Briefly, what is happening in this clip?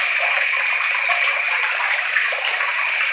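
Water trickling and gurgling steadily.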